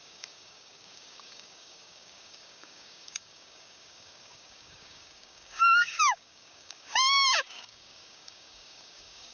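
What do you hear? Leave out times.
Roe deer call blown to imitate a doe's fiep.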